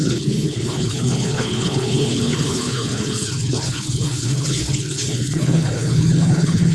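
Sliced onions sizzling in hot oil in an aluminium kadai, a steady hiss, with the wooden spatula scraping and knocking the pan as they are stirred. A steady low hum runs underneath.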